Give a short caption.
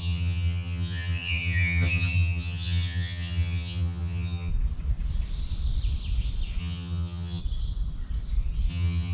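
Several songbirds singing and chirping in a leafy woodland, with short phrases repeated now and then, over a low steady background rumble.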